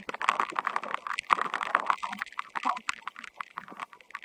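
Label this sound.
hockey match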